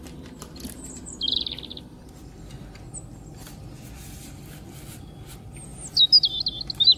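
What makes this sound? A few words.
bird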